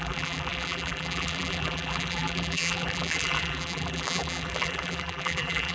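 Pork and sauce bubbling and sizzling in a wok, a steady hiss. A metal spatula knocks and scrapes against the wok three times around the middle, the first knock the loudest.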